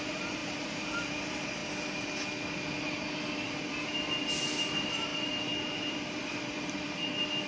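Class 681 Pendolino electric train standing at a platform with its onboard equipment running, giving a steady hum with several held tones. A brief hiss comes about halfway through.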